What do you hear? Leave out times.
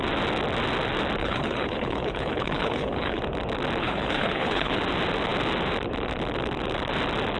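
Wind buffeting an old GoPro's microphone at speed on a mountain bike, mixed with tyres rumbling over a dry dirt trail, as one loud, steady rush.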